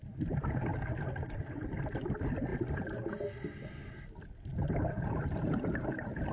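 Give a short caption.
Scuba diver breathing through a regulator underwater: a short hiss on each inhale.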